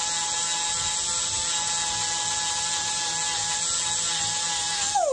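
Angle grinder fitted with a sanding disc running with a steady whine while it smooths a weld on square steel tubing. About five seconds in it is switched off, and its pitch falls away as it spins down.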